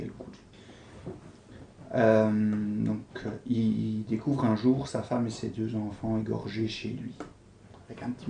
Fragment of an interview of Claude Barre, who write books. He explains why he writes detective stories.